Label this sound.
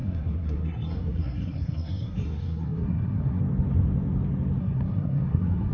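machine hum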